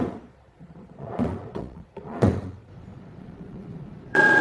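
Wooden drawers rolling in and out on metal ball-bearing drawer slides, about four short runs. Near the end a router in a router table starts suddenly and runs with a steady high whine, much louder than the drawers.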